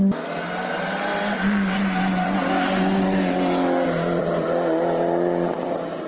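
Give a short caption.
Rally cars driven hard on a tarmac special stage, the engine note climbing and dropping with gear changes and throttle lifts. It comes in three separate passes, each one cut off abruptly.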